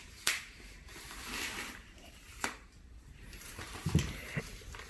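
Scissors cutting into the plastic wrapping of a large fireworks assortment box: a few sharp snips with soft rustling of the wrap between them.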